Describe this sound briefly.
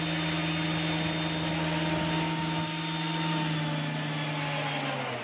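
Walkera V120D02 micro helicopter's 005 motor and rotor whining steadily at a head speed of around 4,000 RPM.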